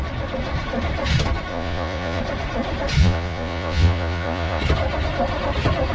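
Starter cranking the 1977 Chevrolet C10's small-block V8 steadily, with the throttle held to the floor, without the engine catching. The crank sounds lazy, which the crew puts down to ignition timing set way retarded.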